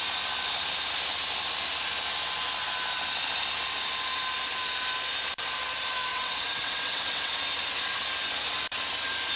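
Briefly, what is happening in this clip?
A vehicle engine idling steadily, with an even hiss over it.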